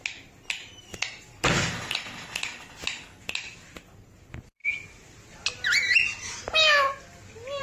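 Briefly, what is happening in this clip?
Indian ringneck parakeet calling.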